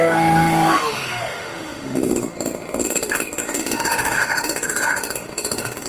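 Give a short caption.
Maruyama KC20A 20cc two-stroke brush cutter engine running at high throttle.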